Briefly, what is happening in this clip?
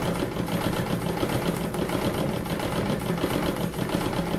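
Treadle sewing machine running steadily, doing free-motion stitching.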